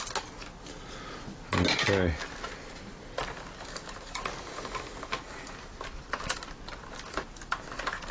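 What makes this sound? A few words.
plastic casing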